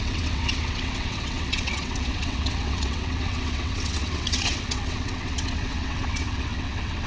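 Swaraj 742 XT tractor's diesel engine running steadily, with scattered crackles and clicks over it.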